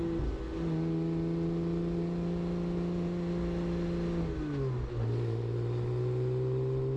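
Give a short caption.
A 2001 Porsche 986 Boxster S's flat-six, heard right at its JanSpeed rear-box exhaust tip while driving.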